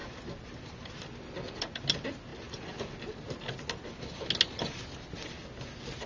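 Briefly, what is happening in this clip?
Hands working cables and a large connector inside a computer case: scattered small plastic clicks and light rustling.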